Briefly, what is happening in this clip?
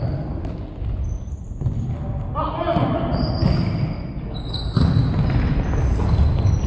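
A futsal ball being kicked and bouncing on a wooden gym floor, with players calling out to each other, all echoing in a large sports hall.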